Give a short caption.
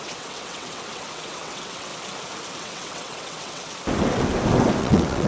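Steady hiss of heavy rain.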